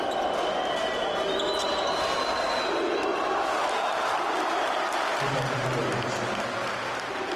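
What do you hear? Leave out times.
Basketball arena crowd noise during live play, with sneakers squeaking on the court and the ball bouncing.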